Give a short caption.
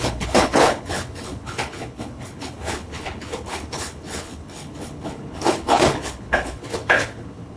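A paintbrush scrubbing the plastic underside of an iRobot Roomba 671 robot vacuum to clear dust and hair: a fast, steady run of short scratchy strokes, broken by a few louder knocks.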